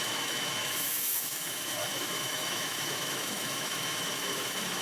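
Oyster omelet of egg, oysters and bean sprouts sizzling steadily on a flat griddle, with a steady high-pitched tone running through the sizzle.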